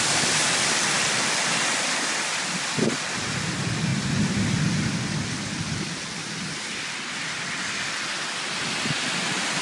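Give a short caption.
Steady heavy rain and cars driving through a flooded road, the spray of water and tyre noise swelling as each vehicle passes.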